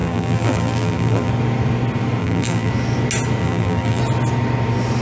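Steady low hum with two sharp light clicks, about two and a half and three and a half seconds in: an aluminium CNC touch plate being set down on plywood.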